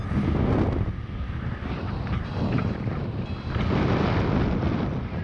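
Wind rushing over the microphone during a paraglider flight, gusting louder and softer every second or two. A paragliding variometer gives short rising beeps at the start and faintly again about three and a half seconds in, its climb tone.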